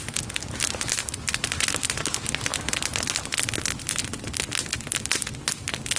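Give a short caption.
Wood campfire crackling.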